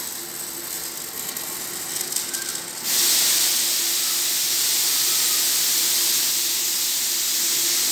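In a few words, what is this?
hiss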